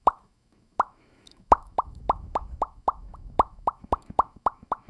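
Mouth pops close to the microphone, ASMR ear-eating mouth sounds. A couple of spaced pops come first, then a steady run of about four a second from a little under two seconds in.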